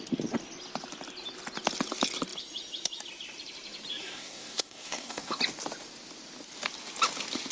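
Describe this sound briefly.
Footsteps rustling and crunching through leaf litter and undergrowth, with scattered crackles of dry leaves and twigs, and birds chirping in the background.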